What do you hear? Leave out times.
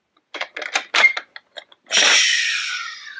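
Toy dump truck handled and pushed across a plastic playset: scattered small plastic clicks and taps.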